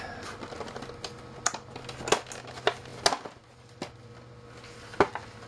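Stiff clear plastic packaging being handled and pulled apart: a scatter of sharp clicks and crackles with about six louder snaps, and a quieter stretch about two thirds of the way through.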